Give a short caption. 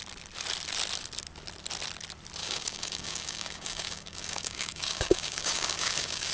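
Thin plastic glove crinkling and rustling as a gloved hand pulls boiled chicken legs apart.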